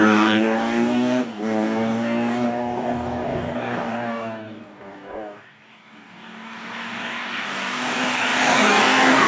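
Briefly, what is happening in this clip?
Hill-climb race cars driven at full throttle.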